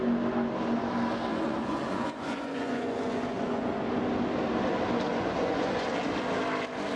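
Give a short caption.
ARCA stock car V8 engines running, their pitch rising and falling again and again as cars accelerate and pass, sometimes one car and sometimes several together.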